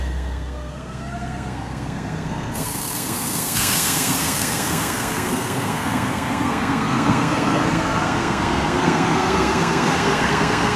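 Skåne X61 (Alstom Coradia Nordic) electric multiple unit moving through the underground platform, its traction motors whining and rising steadily in pitch. A rushing noise joins about two and a half seconds in and grows louder a second later.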